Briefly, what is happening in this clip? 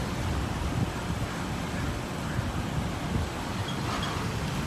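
Wind on the microphone: a steady low rumble and hiss of outdoor noise.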